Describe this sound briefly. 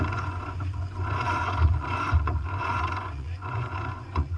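Wind buffeting the microphone of a camera on a sailboat heeled under sail, with water rushing past the hull.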